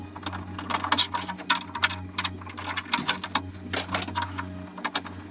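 Irregular metallic clicks and taps of a gloved hand and screwdriver working inside the steel shell of a classic Mini door, undoing the door handle's screw, over a steady low hum.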